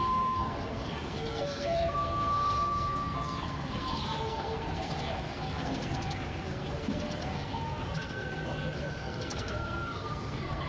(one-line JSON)
{"title": "蕃薯村, Shueilin Township - Small village", "date": "2015-02-18 08:55:00", "description": "Small village, Pumping motor sound, broadcast message, the sound of birds\nZoom H2n MS +XY", "latitude": "23.54", "longitude": "120.22", "altitude": "6", "timezone": "Asia/Taipei"}